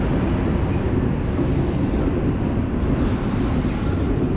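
Steady rumble of wheels on rail and rushing air, heard from the open door of a moving passenger coach of the Kashi Janshatabdi Express as it runs through a station.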